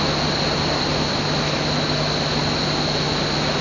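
Homemade pulse motor running very quietly: a faint steady low hum and a thin high whine over hiss, with no bearing rumble or relay ticking.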